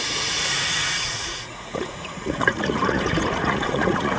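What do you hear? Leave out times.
Scuba diver breathing through a regulator underwater.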